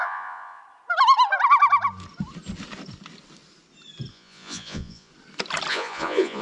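Common loon calling: a wavering, warbling tremolo in the first moment and again about a second in. After that come fainter scattered knocks and rustling.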